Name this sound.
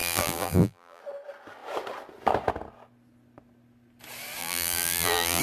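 drill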